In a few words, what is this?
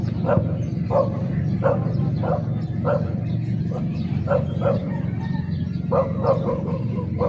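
animal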